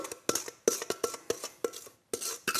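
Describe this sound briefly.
Spatula scraping and knocking against a stainless steel mixing bowl as custard mixture is scraped out of it into a steel pot: a quick, irregular run of sharp taps, several with a brief metallic ring.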